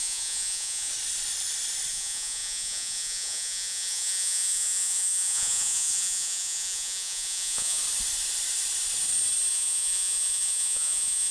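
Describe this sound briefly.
Dental high-speed handpiece with a fine diamond bur whining over a steady hiss as it grinds through the contact area of an old porcelain-fused-to-metal crown.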